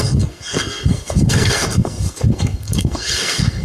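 A man breathing hard through his mouth while hiking up a steep mountain path, with two hissing breaths about one and a half seconds in and near the end. Irregular low thuds of footsteps on the stony ground run underneath.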